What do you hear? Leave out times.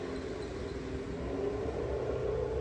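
Historic Formula One car engines running and revving, their pitch rising and falling again and again through the gears.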